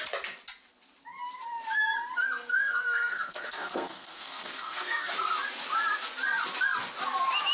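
A litter of Border Collie puppies whining and yelping, many short high calls overlapping, after a brief lull about half a second in. Shredded newspaper bedding rustles under them.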